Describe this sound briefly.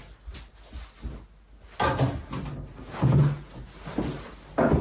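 Several wooden knocks and bumps on an 18 mm birch plywood shooting table as an air rifle is laid on its top and a man sits down on its seat.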